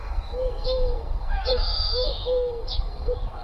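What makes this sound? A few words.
birds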